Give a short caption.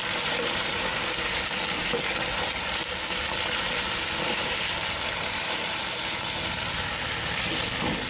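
Steaks sizzling in hot oil in a frying pan, a steady frying hiss.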